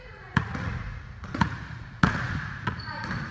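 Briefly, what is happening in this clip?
Basketballs being dribbled on a hard gym floor, a steady run of bounces throughout, with indistinct voices underneath.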